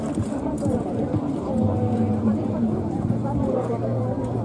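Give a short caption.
Hoofbeats of a pair of carriage horses moving fast over turf, with people's voices in the background.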